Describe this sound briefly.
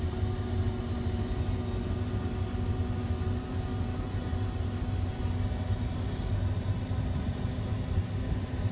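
John Deere 9500 combine's diesel engine running as the machine drives along, heard from inside the cab.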